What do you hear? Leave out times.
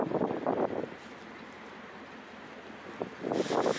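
Wind buffeting a phone's microphone outdoors, rising and falling in gusts.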